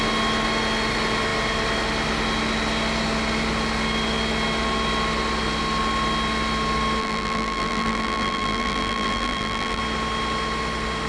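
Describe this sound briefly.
Aerial ladder truck's engine and hydraulic drive running steadily as the ladder raises the basket, with several steady whining tones.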